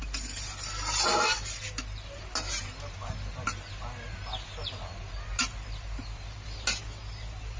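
Metal spatula stirring fish curry in a metal wok, with a longer scrape about a second in and then four sharp clinks of the spatula against the pan.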